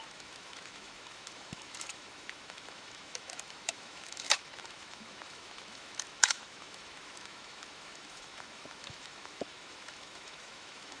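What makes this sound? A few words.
clicks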